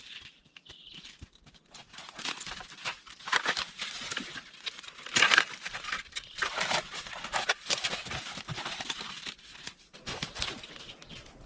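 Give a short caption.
Dry leaves, twigs and brush rustling and crackling as they are handled.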